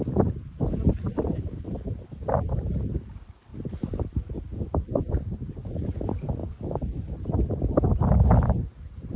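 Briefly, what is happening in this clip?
Wind buffeting the phone's microphone, a loud low rumble that comes and goes in irregular gusts.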